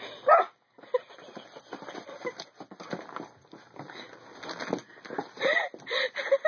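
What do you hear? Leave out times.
A puppy spinning after its own tail and biting at it.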